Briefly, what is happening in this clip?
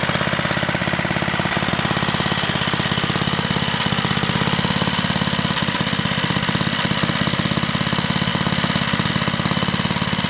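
Small vintage air-cooled single-cylinder engine idling steadily with a rapid, rattly firing beat. It is warming up on its first run after sitting some 20 years, so that the old oil can be drained.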